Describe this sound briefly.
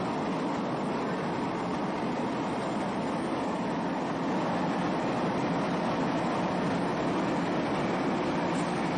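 Diesel-electric locomotive R117 of a Chu-Kuang express train running with a steady engine drone.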